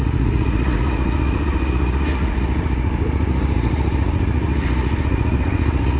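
Motorcycle engine running steadily at low, even revs while the bike rolls along.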